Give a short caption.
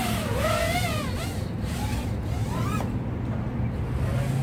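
KingKong Fly Egg 130 micro brushless quadcopter (1105 7000KV motors on a 3S battery) flying, its motor and prop whine sweeping up and down in pitch with the throttle.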